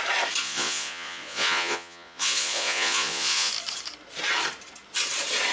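Sugar-coated blueberries being stirred in a stainless steel stockpot. The utensil scrapes and rasps against the pot in uneven strokes, with two short pauses.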